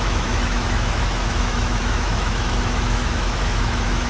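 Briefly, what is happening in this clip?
Isuzu Elf NMR71 truck's diesel engine idling with a steady low hum, under the even rushing of the cab's air-conditioning blower.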